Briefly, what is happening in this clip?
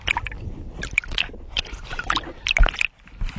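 Water splashing and sloshing over a surfboard-mounted camera at the surface as a surfer paddles, the lens dipping under at times.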